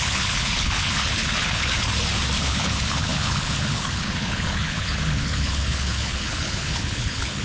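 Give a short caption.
Water splashing in a tiered courtyard fountain.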